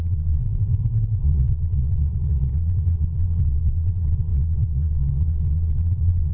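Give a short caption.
Steady low wind rumble and road noise on a handlebar-mounted camera's microphone on a road bike riding at speed.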